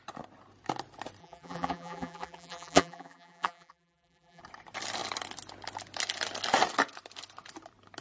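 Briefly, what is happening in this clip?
Clear plastic wrapping crinkling and rustling as small packaged toy parts are handled and opened.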